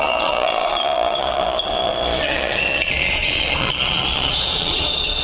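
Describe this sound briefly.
Volleyball rally: sneakers squeaking on the sports-hall floor.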